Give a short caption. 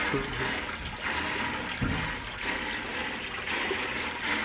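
Water rushing and splashing in a stingray tank.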